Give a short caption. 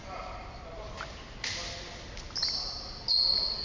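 Basketball shoes squeaking on a hardwood court in many short, high chirps, with a basketball bouncing and players' voices in a large, near-empty arena.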